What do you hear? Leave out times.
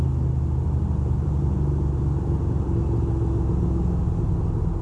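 2006 Ducati Monster 620's air-cooled L-twin engine running steadily at low revs inside a road tunnel, a deep, even sound without rises or falls.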